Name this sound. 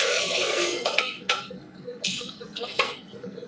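wok burner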